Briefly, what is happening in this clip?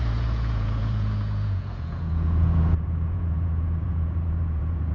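Dodge Ram's 5.9 Cummins turbo-diesel idling.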